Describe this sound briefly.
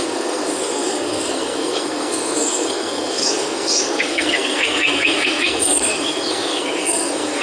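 Birds chirping over a steady hiss: short whistled calls here and there.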